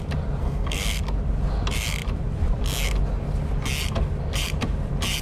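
Hand ratchet and socket loosening the seat belt buckle's mounting bolt: a short burst of pawl clicking on each return stroke, about one stroke a second.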